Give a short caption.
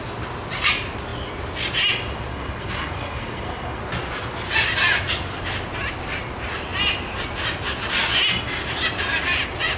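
Wild red-masked parakeets (cherry-headed conures) calling repeatedly in short calls.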